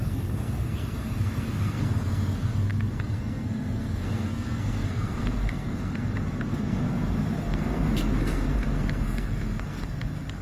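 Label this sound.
background noise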